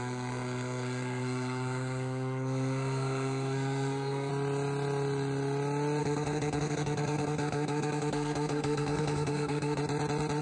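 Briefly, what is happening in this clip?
Portable fire pump's petrol engine running flat out while pumping water into the attack hoses. Its note dips briefly as the pump takes up the load.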